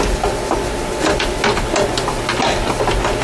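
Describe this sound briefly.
A scatter of small, sharp clicks and knocks, unevenly spaced, as hands work at a plug and its wiring inside a record player's metal chassis to pull the plug out.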